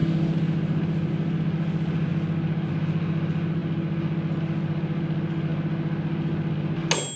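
Microwave oven running with a steady electrical hum, which cuts off with a click about seven seconds in, followed by a single bell ding from the dial timer running out.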